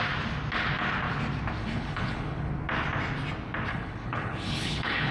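Chalk writing on a chalkboard: a run of short scratching strokes and light taps at an uneven pace.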